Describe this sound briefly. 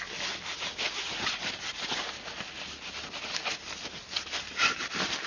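A rag rubbing over the oiled wooden forend of a shotgun in quick back-and-forth strokes, wiping off the excess oil.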